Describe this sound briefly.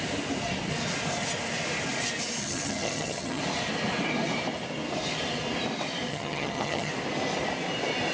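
Amtrak Cascades Talgo passenger train, hauled by a P42 diesel locomotive, passing at speed a few metres away: loud rumbling and clatter of wheels on the rails with thin high whines from the wheels.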